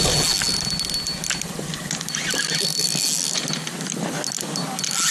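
Fishing reel being cranked, its gears whirring with scattered sharp clicks.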